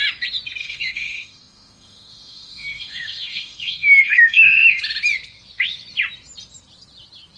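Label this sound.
songbird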